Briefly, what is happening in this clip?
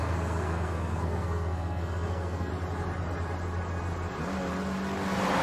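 Car engine running with a steady low drone.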